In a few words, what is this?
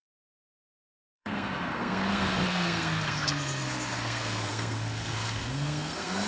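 car engine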